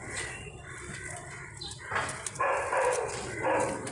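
A dog barking three times in the second half, in short calls close together.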